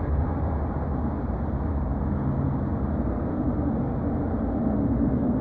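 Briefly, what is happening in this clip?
City street traffic noise.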